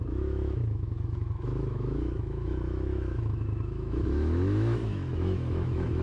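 Kawasaki KLX dirt bike's single-cylinder four-stroke engine running as the bike is ridden along a muddy trail, revving up about four seconds in and then easing back.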